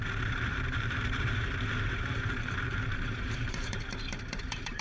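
Military truck driving, a steady engine and road rumble heard from the gun turret. About three and a half seconds in, a rapid, even string of sharp cracks begins, about seven a second, and runs to the end.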